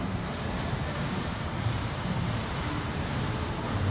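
Steady machine-shop background noise: an even hiss with a low hum underneath.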